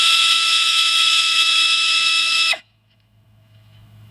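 Compressed-air blow gun blasting: a loud, steady hiss with a whistling tone that cuts off abruptly about three seconds in.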